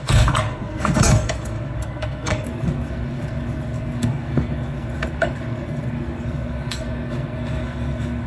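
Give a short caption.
Kitchen handling sounds: light clicks and knocks of utensils and dishes.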